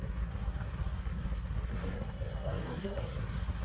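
Motorcycle engines idling at a standstill: the camera bike's Harley-Davidson Fat Boy V-twin with a Screamin' Eagle Stage IV 117 kit runs steadily at low pitch, with the BMW S 1000 idling alongside.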